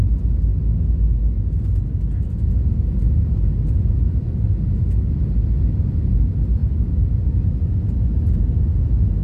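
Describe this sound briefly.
Steady low rumble of jet airliner cabin noise in flight, the engines and airflow heard from a window seat, with a faint steady hum.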